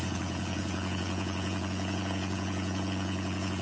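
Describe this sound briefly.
A 1968 Dodge Charger's V8 running with a choppy, uneven idle.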